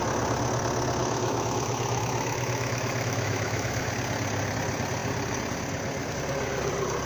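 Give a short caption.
MTZ Belarus 1025.3 tractor's four-cylinder diesel engine running steadily under load while pulling a four-furrow plough through the soil.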